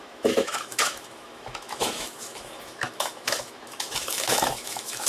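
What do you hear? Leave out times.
Crinkling, tearing and scattered clicks of a Panini Mosaic basketball mega box being opened.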